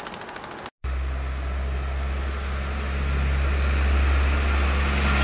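A large vehicle's engine running with a low, steady drone. It starts about a second in after a short dropout and grows louder toward the end.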